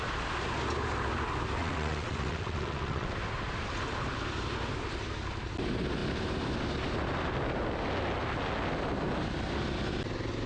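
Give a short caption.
Yamaha Ténéré 700's parallel-twin engine running under way on rough off-road lanes, with wind noise on the microphone. The engine note shifts abruptly a few times.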